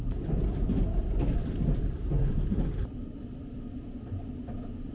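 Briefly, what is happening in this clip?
Limited express train heard from inside the carriage.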